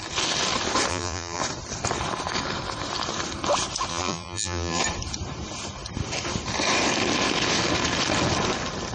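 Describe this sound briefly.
Tent gear being handled: short clicks and scrapes as tent pegs are taken from the gear bag.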